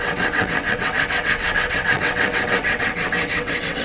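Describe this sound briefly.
Hand filing and sanding of a steel pocket-knife blade and tool, rapid back-and-forth scraping strokes.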